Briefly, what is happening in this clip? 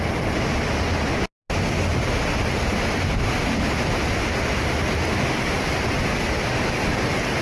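Flash-flood torrent of muddy water rushing down a wadi over rocks: a loud, steady roar of water.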